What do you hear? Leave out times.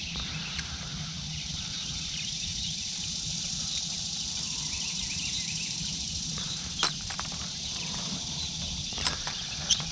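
Outdoor ambience on calm water: a steady high insect buzz over a low hum, with a few sharp clicks scattered through.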